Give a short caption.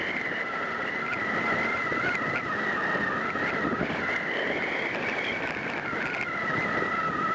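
Strong wind rushing over the microphone, with a steady whistle of two notes that waver slightly in pitch.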